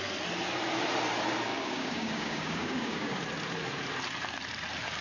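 Land Rover Defender's engine revving as it pulls through deep mud, its pitch rising and falling.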